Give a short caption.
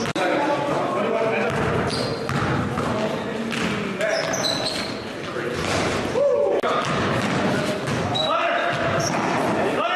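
Basketball dribbled on a gym floor in a large hall, with repeated ball bounces and players' voices calling out across the court.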